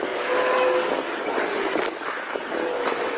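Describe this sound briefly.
A vehicle engine running with a slightly wavering pitch. Four sharp knocks come through it.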